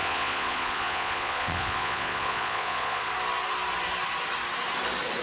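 Steady whir of a motor under a strong, even hiss of moving air, with one low thump about one and a half seconds in.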